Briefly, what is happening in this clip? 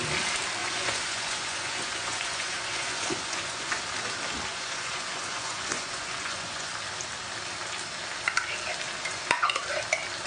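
Beef liver and onions sizzling steadily as they fry in a steel pan, stirred by a wooden spatula.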